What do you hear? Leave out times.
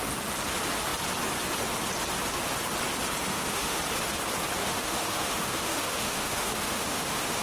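Steady rain falling on rose bushes and a paved path, an even hiss without a break.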